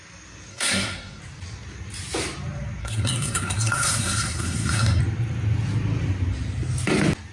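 Water poured into an empty aluminium saucepan, starting suddenly about half a second in and growing louder as the pan fills. It ends with a short knock and stops abruptly near the end.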